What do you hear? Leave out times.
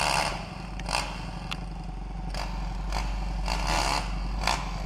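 Dirt bike engines idling with a steady low rumble, a Kawasaki KX250F among them. About nine short bursts of rushing noise come at irregular spacing over the top.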